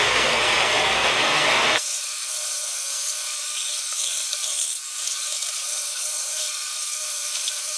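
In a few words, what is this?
file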